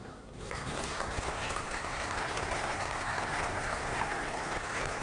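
Audience applauding, faint, starting after a brief hush less than a second in and going on steadily.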